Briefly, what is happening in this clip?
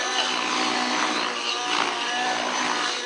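Engine-powered radio-controlled model helicopter running in flight, the whine of its engine and rotor rising and falling in pitch over and over.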